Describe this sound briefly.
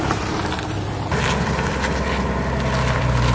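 Car engines running as vehicles drive.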